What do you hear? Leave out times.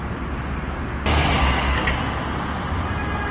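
City street traffic noise.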